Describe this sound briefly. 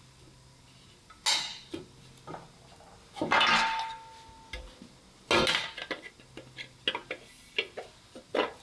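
Irregular knocks, clicks and clatter of hand tools and metal parts being handled.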